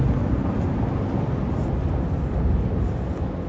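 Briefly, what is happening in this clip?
Steady low rumble of a distant train.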